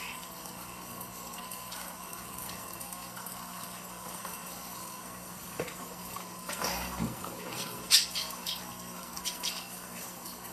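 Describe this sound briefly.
Zebra finches giving short, high calls in small scattered groups.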